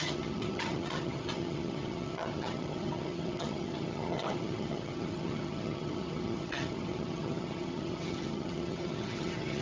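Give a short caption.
Scattered clicks and knocks of a cordless circular saw and its plastic guide sled being handled as the saw's base plate is fitted into the sled's clamps and lifted off again, a few sharper knocks among them, over a steady low hum.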